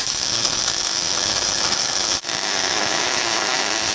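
MIG welder arc welding the steel drag-link tube at its threaded weld bung, a steady loud crackle. It stops for an instant about two and a half seconds in, then starts again.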